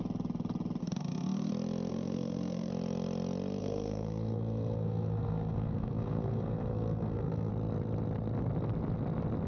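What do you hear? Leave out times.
Ride-along sound of a Honda Ruckus-style scooter engine at wide-open throttle.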